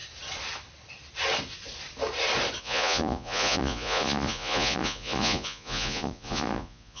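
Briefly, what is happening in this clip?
A paper towel rubbing along the edges of a stretched canvas, wiping off excess paint in many uneven strokes.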